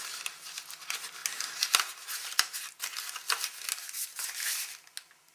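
Crinkling and rustling of MRE packaging being handled, with a string of sharp clicks and crackles, dying away near the end.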